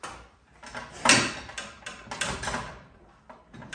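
Irregular knocks, clanks and scrapes of a deer carcass and its metal gambrel being handled under an overhead electric hoist. The loudest scrape comes about a second in, with a cluster of shorter ones about halfway through.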